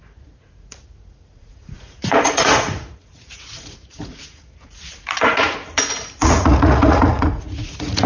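Clatter and knocks of a chainsaw's plastic housing and tools being handled on a wooden workbench. There is a short burst about two seconds in, then heavier handling from about five seconds in, loudest near the end.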